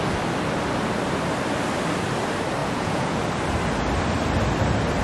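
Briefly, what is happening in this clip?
Ocean surf: a steady wash of waves breaking and rushing in.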